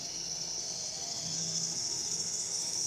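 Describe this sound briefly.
King Canada variable-speed industrial drill press running, its high whine rising steadily in pitch as the speed dial is turned up, over a steady low hum; it sounds like a Learjet.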